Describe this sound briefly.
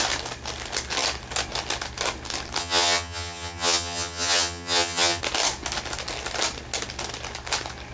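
Meffert's 4x4 puzzle cube being turned quickly by hand: irregular runs of plastic clicks and clacks as its layers snap round, with short pauses between runs.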